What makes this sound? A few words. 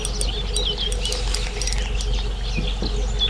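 birds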